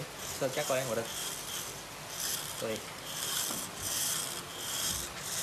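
Small Bluetooth toy RC car's electric motor and gears whirring in short rasping bursts, about one every 0.7 s, as it drives in stops and starts across a glass tabletop.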